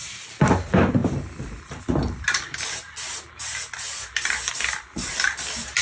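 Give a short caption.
Aerosol spray paint can sprayed in many short, quick bursts of hiss, with three louder knocks in between.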